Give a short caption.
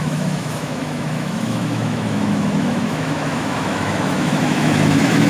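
Street traffic.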